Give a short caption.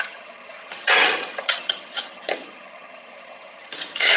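Parts of a die-cast model car being handled and taken apart on a wooden table: a series of short clicks, knocks and scrapes at irregular intervals.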